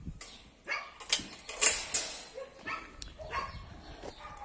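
Dogs barking several times in short, irregular barks.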